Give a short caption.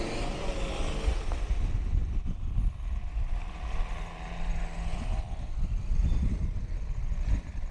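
Toyota Hilux engine running at low revs as the truck crawls over rough off-road ground, with a heavy low rumble.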